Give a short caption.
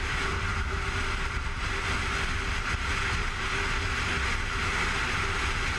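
Honda motorcycle running steadily at freeway cruising speed, its engine drone mixed with constant wind rush over the microphone and a low, steady hum.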